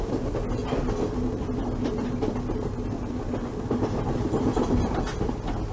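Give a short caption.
Passenger train running at speed, heard from inside a carriage: a steady rumble of wheels on the track with a low hum and scattered light knocks.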